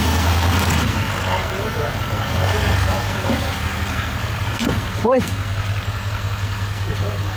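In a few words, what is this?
truck engine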